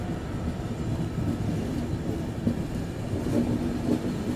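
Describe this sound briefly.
Passenger train coaches running on the track, heard from the open doorway of a moving coach: a steady low rumble of wheels on rails with irregular knocks and a faint on-off hum.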